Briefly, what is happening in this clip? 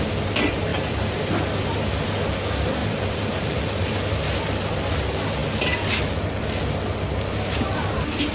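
Metal spatula stirring and scraping plain white rice vermicelli in a wok as it is dry stir-fried for wok hei.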